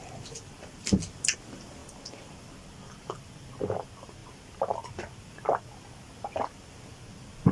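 Soft, scattered gulps and mouth sounds of a person drinking plain water from a glass, a few short separate swallows between quiet gaps.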